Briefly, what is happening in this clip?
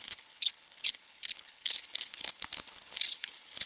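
Irregular small clicks, ticks and light metallic taps as toaster parts and a screw are handled and fitted back in during reassembly.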